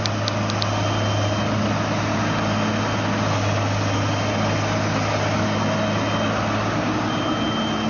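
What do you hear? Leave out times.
Komatsu PC200 hydraulic excavator's diesel engine running steadily under working load.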